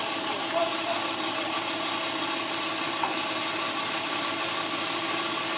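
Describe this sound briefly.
Home-movie film projector running: a steady mechanical whirr with a constant hum that does not change.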